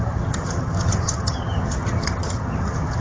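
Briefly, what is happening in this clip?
Black squirrel gnawing a roasted peanut in its shell.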